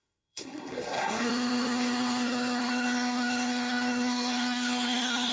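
Combination jointer-planer switched on about half a second in, its motor and cutterhead spinning up with a rising whine over the first second, then running steadily. From about four and a half seconds in, a solid spruce board fed over the jointer adds the higher noise of the knives cutting.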